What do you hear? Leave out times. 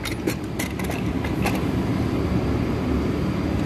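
Hard plastic tool cases and organizer boxes clacking and knocking as they are lifted and shifted in a toolbox drawer.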